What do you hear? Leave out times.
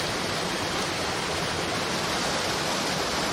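Forest stream and small waterfall rushing steadily.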